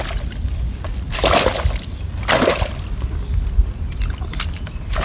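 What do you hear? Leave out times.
Splashing and sloshing in shallow, muddy pond water.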